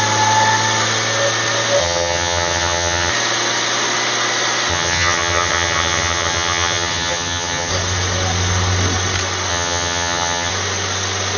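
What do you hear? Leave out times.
2016 Audi S4's supercharged 3.0-litre V6, with a stage 1 tune and an aftermarket intake, running while driving, heard from under the engine: a steady low drone that steps down in pitch a couple of times.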